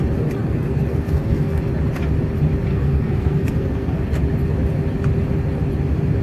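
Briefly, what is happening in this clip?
Cabin noise of an Airbus A320 taxiing, heard from a window seat.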